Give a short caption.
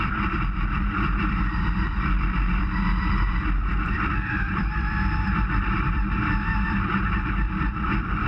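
Dirt-track race car engine heard from inside the cockpit, running hard and steadily, its pitch slowly rising and falling with the throttle around the track.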